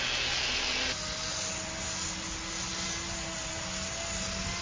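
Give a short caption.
Angle grinder with a nylon abrasive rust-removal disc scrubbing rust off a steel square tube: a steady motor whine over a rough rubbing hiss.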